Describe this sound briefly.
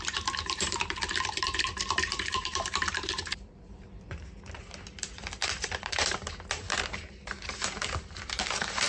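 Egg being beaten in a ceramic bowl with a spatula.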